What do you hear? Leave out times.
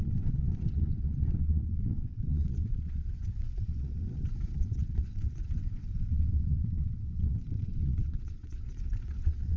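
Mountain bike rolling fast down a dirt trail: a heavy, uneven rumble of wind buffeting the camera microphone and tyres on dirt, with scattered clicks and rattles from the bike over rough ground.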